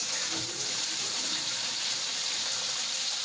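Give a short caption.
Drumstick (moringa) pods and potato pieces sizzling steadily in hot oil in a kadhai, with a few light clicks of a metal spatula against the pan.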